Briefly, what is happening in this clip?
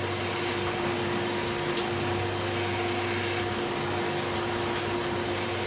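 CNC milling machine drilling with flood coolant from a ring of nozzles around the spindle: a steady hiss of spraying coolant over a steady machine hum.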